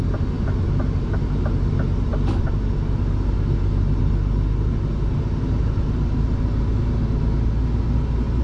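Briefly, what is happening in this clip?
Scania prime mover heard from inside the cab while driving: a steady engine and road rumble.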